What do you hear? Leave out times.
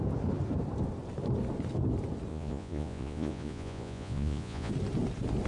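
Thunder rumbling over steady rain, the rumble swelling and fading in uneven waves.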